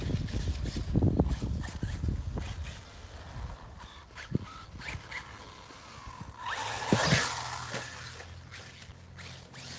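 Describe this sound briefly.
Arrma Typhon 6S 1/8-scale RC buggy running on a 4S LiPo across grass, its brushless electric motor whining as it speeds up and backs off. It grows loud in several swells.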